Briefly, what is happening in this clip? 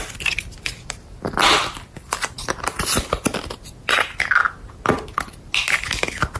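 Glossy slime being squished and stretched by hand, giving irregular sticky clicks and crackles in clusters, with a few short pauses.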